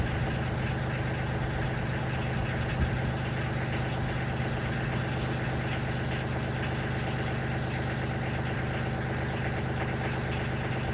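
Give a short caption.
Kioti CK30 compact tractor's diesel engine idling steadily.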